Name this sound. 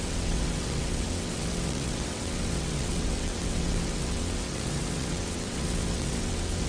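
electrical hum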